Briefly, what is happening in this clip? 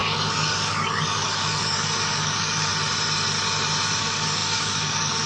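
Wire EDM machine cutting in its water-filled work tank, heard from under the water: a steady hiss of flushing water and spark erosion over a constant hum and a thin high tone.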